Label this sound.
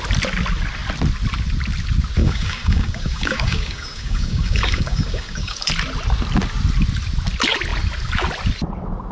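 kayak paddling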